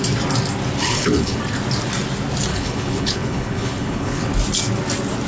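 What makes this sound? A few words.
pouring water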